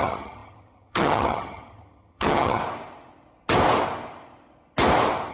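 Five gunshots fired at a slow, even pace, about one every second and a quarter. Each is a sharp crack with an echoing tail that dies away before the next.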